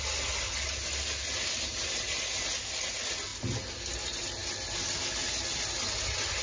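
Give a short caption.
Raw chicken pieces rubbed and squished by hands in thin plastic gloves in a glass bowl of vinegar water, giving steady wet crackling and sloshing.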